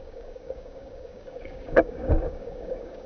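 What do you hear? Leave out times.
Underwater sound picked up by a camera held below the surface: a steady low hum, with muffled rustling and a few sharp knocks.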